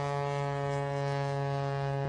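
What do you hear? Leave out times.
A loud, steady horn-like drone on one low pitch with many overtones.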